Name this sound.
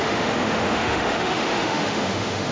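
ocean waves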